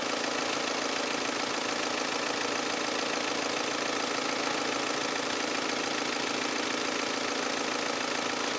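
The Passat's 2.0 TDI four-cylinder turbo diesel idling with a steady, even hum.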